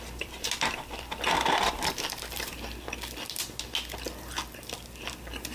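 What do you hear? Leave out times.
Close-miked fingers tearing a fried chicken wing apart: soft, scattered tearing and crinkling.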